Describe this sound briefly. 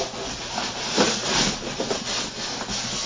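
Cardboard box and styrofoam packing being handled: sliding, scraping and rustling.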